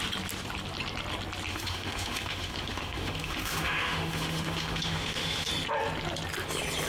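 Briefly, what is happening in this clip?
People eating: many small clicks and taps of chopsticks against bowls and the metal pot, with a few slurps, over a faint steady low hum.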